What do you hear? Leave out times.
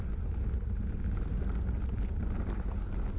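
A vehicle engine running steadily as it drives along a dirt and gravel track, under heavy wind rumble on the microphone, with scattered knocks and rattles from the rough surface.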